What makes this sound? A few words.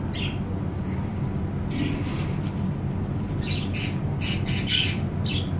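budgie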